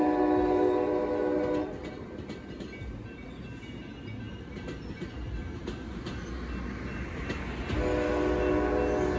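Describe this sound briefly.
Horn on the lead cab car of an Altamont Commuter Express push-pull train sounding for the grade crossing.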